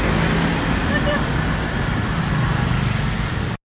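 Street traffic of motorbikes and tuk-tuks: a steady low noise of passing engines and tyres. It cuts off abruptly near the end.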